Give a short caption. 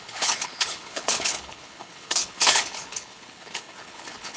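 Stainless-steel panels of a folding camp grill clinking and clacking as it is pulled open by hand: a series of irregular sharp metal clacks.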